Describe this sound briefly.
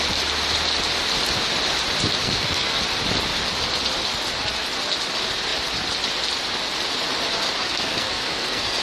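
Heavy cloudburst rain pouring onto a paved street and pavement.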